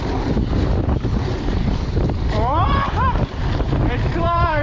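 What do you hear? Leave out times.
Wind rushing over a chest-mounted action camera and tyres rattling over a dirt trail during a fast mountain-bike descent, loud and steady.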